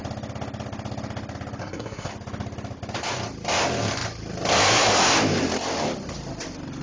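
Quad (ATV) engine idling with a steady throb, then revved up hard in two loud bursts around the middle before settling back to idle.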